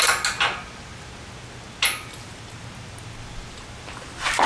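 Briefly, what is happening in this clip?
Ratchet wrench clicking in short repeated bursts as bolts are tightened on a steel dumbbell rack.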